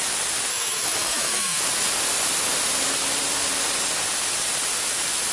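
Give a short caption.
Turbomeca Astazou 3N2 gas turbine running on a test bench: a loud, steady rushing noise with a thin high-pitched whine on top.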